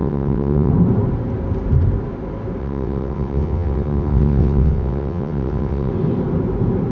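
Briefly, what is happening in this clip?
Steady road and engine noise heard from inside a moving car at city-road speed.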